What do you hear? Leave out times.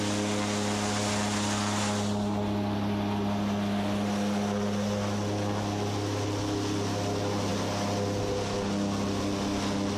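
Airboat's engine and big air propeller running steadily at speed, a loud even drone.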